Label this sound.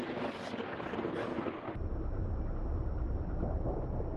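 truck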